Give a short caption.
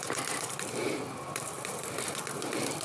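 A dull knife sawing and hacking through a woody thorn-bush stem.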